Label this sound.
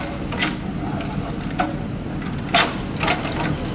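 excavator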